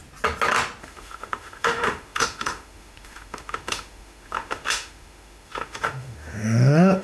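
Hard objects clicking and clattering irregularly as a pile of batteries is rummaged through by hand in search of a charged one.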